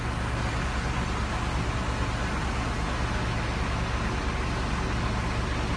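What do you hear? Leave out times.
Heavy crane truck's diesel engine running steadily at an even low hum, as it would while working the crane.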